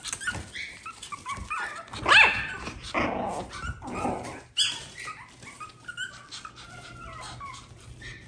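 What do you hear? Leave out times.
Toy Pomeranian puppies yipping and whimpering in scattered short calls.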